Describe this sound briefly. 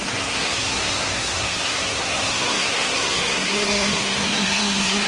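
Modified pulling tractor with twin supercharged engines running at full throttle while dragging the weight sled, loud and steady, holding one engine pitch.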